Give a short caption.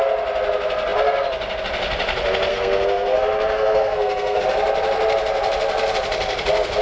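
Steam locomotive whistle sounding a long, sustained chord of several notes.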